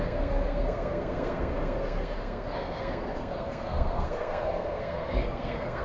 Sanchong, New Taipei city - in the MRT train